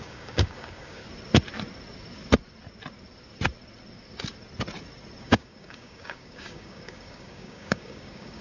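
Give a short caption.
A digging tool strikes into soil while cassava roots are being dug up.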